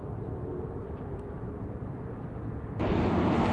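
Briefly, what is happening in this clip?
Jet noise from USAF Thunderbirds F-16 fighters on approach with landing gear down.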